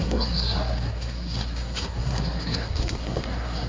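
Outdoor ambience: a steady low hum with short high chirps about once a second and a few faint clicks, after a voice trailing off at the very start.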